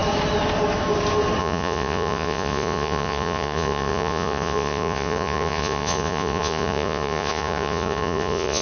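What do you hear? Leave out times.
Mini thermal-transfer ribbon slitter rewinder running steadily, its motor and rollers giving a constant hum with a few steady tones and occasional light ticks as the ribbon is slit and rewound.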